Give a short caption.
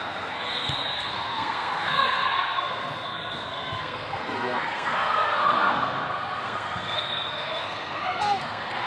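Indoor volleyball rally in an echoing gym: the ball being struck and hitting the court, players' shoes on the court, and players and spectators calling out.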